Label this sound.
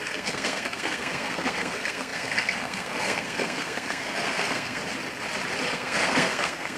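packing paper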